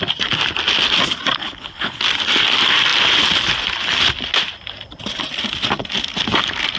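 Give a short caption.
Crumpled brown kraft packing paper rustling and crinkling as it is handled and pulled from a cardboard shipping box, with cardboard flaps scraping.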